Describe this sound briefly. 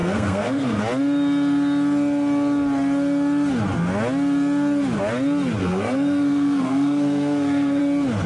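A 2024 Polaris 9R snowmobile's two-stroke engine, heard from the rider's seat while riding in deep powder.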